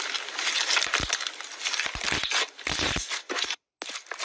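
Thick pink fluffy slime being stretched and squeezed by hand: dense sticky crackling with many small clicks and pops as it pulls and folds. It breaks off briefly near the end.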